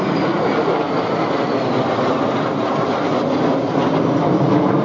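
Jet engines of a Boeing 737 airliner and two F-16 fighters flying over in close formation: a steady loud roar with a high whine that slowly falls in pitch as they pass.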